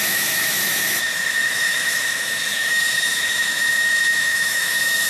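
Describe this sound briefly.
F-16 Fighting Falcon jet engines running at taxi power: a steady high turbine whine over rushing exhaust.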